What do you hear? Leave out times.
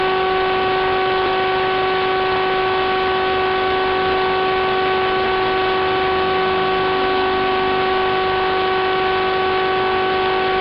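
Steady electrical buzz on the FPV video link's sound channel: one unchanging tone with a row of overtones over a hiss. It does not follow the throttle, so it is interference, not the motor.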